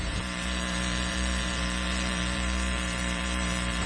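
A loud, steady, low mechanical drone with many even overtones that does not change in pitch.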